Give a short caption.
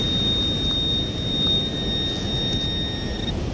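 Surf and wind on the microphone, with a Garrett handheld pinpointer sounding over it.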